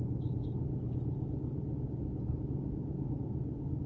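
Steady low background hum, with a few faint soft ticks from the knife being handled.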